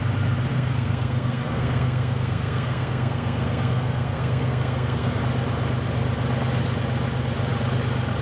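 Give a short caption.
BNSF diesel freight locomotive sounding its multi-note air horn in the grade-crossing pattern, long, long, short, long, the signal for approaching a road crossing, over the steady low rumble of its engine.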